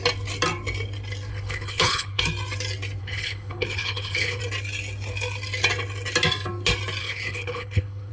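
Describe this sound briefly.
Metal spoon stirring pickling brine in a stainless-steel pot, scraping and clinking against the pot's bottom and sides.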